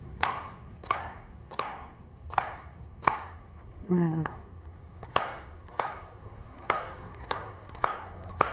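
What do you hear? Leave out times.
Kitchen knife slicing bitter melon on a cutting board.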